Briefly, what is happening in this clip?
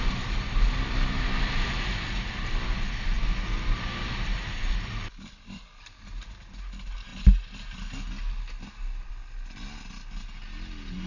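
Dirt bike engine running hard along a trail, with wind rumbling on the helmet microphone.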